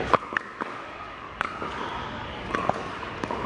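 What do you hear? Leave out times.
Pickleball paddles striking the plastic ball: about six sharp, separate pops, irregularly spaced, from this rally and from neighbouring courts.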